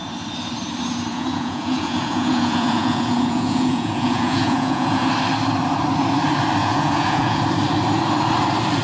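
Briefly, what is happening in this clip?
Sheriff's light turbine helicopter on the ground.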